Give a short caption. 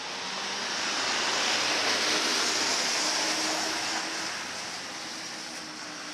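Four-engine Airbus A340-600 jet rolling out on a wet runway after landing.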